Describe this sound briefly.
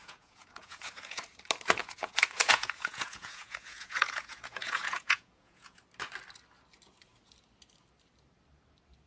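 A toy car's blister pack being torn open by hand: cardboard ripping and plastic crinkling in bursts.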